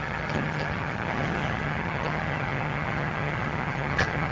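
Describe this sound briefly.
DÜWAG crank-controlled tram heard from inside the driver's cab as it gets under way: steady running noise of the motors and wheels on the rails, with scattered clicks and knocks.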